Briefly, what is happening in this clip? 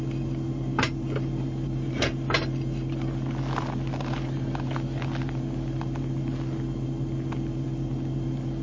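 Steady low hum of a stationary police patrol car idling, heard inside the cabin.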